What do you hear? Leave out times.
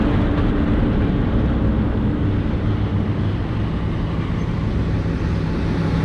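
Heavy diesel haul trucks towing double dump trailers driving past close on a dirt road, one after another: engine drone and tyre rumble build up.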